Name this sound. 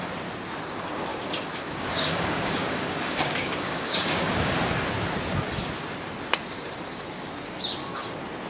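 bird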